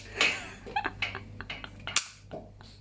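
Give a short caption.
A run of short sharp knocks and clicks over a faint steady low hum.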